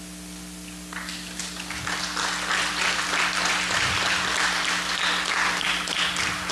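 A congregation applauding. The clapping starts about half a second in, swells, then thins out near the end. Under it runs a steady low electrical hum.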